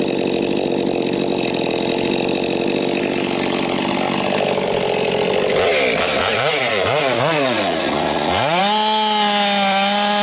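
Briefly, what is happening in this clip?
Stihl MS 462 two-stroke chainsaw with an aftermarket bark box muffler cutting logs.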